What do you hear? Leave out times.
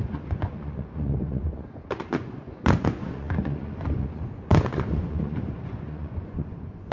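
Aerial fireworks shells bursting.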